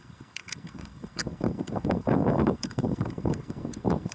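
Strong gusting wind buffeting the microphone, swelling loudest about halfway through, with scattered short clicks and knocks throughout.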